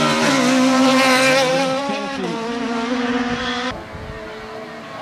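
Toyota 1600 cc rally car engine revving hard at high rpm as the car drives past, dropping in pitch about two and a half seconds in as the driver shifts or lifts. At about four seconds it gives way abruptly to a fainter, more distant engine note.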